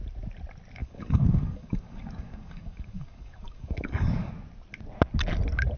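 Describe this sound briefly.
Underwater sound picked up by a GoPro in its waterproof housing.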